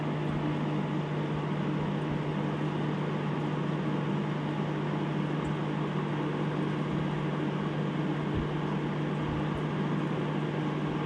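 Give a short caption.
Steady hum of aquarium equipment: an air pump's low drone under a constant hiss of bubbling from the air line.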